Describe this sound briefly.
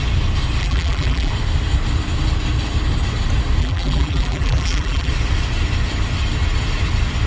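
Large diesel bus engines running at idle, a steady low rumble, with rain falling over it.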